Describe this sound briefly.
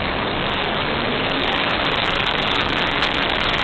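RC airplane's propeller and motor heard through its onboard FPV camera microphone: a loud, steady hiss with a faint motor tone that steps up in pitch, drops back and slowly rises again as the throttle changes.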